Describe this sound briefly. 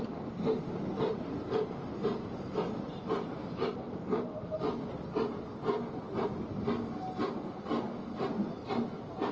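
Steam locomotive working a train away from the station.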